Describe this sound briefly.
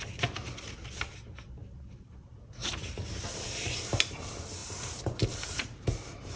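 A sheet of paper being folded by hand on a tabletop.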